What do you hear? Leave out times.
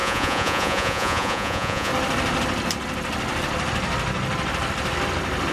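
Motor-driven sugar cane roller press running with a steady engine-like drone while cane stalks are fed through its steel rollers to be crushed for juice.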